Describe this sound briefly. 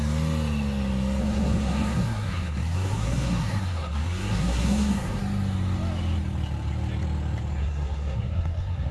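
Rock crawler's engine working under load.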